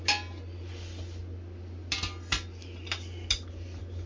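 Wooden rolling pin knocking and rolling on a wooden board as puff pastry dough is rolled out: a few short, sharp wooden knocks, one near the start and a cluster between about two and three and a half seconds in, over a steady low hum.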